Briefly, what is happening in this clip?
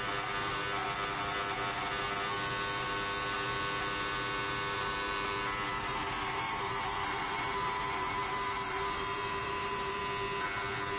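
A 40 kHz, 100 W ultrasonic cleaner running with water in its tank gives a steady buzzing hum of several fixed tones.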